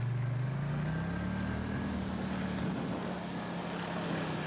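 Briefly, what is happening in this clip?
Quad bike engine running while driving through long grass.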